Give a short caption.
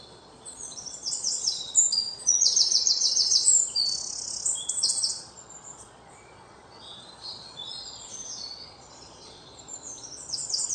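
Birds chirping.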